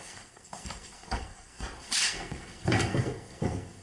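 Footsteps with a few dull, uneven thuds and a short sharp hiss about two seconds in.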